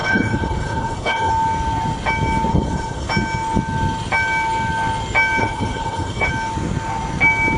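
Railway level-crossing warning bell striking about once a second, each stroke ringing on until the next, warning that the crossing is closed. A low rumble underneath swells near the end.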